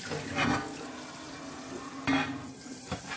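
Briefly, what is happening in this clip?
Tap water running steadily into a kitchen sink.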